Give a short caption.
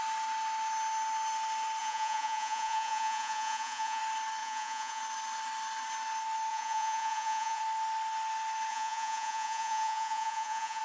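A power tool's electric motor switched on and running steadily, with a single high whine over an even rushing hiss.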